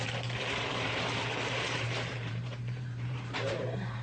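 Rustling and crinkling of wrapping as a wig is pulled out of its packaging and unwrapped, over a steady low hum.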